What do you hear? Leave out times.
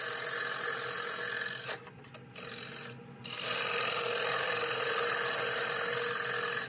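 Gouge cutting California pepper wood on a spinning wood lathe: a steady, rough scraping as shavings come off the outside of the dish.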